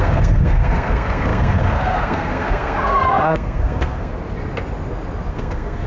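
Wind buffeting the microphone, loudest in the first second, with a nearby person's voice about three seconds in. A few sharp clicks of tennis balls struck by rackets during a rally.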